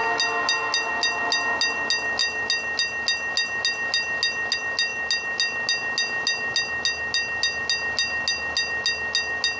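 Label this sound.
crossing bell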